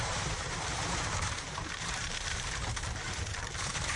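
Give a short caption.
Ice-fishing sled being dragged over crusty snow and ice, with the camera riding on it.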